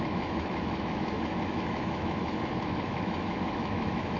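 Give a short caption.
Cummins ISL9 straight-six diesel engine of a 2011 NABI 40-foot transit bus running steadily, heard from inside the bus.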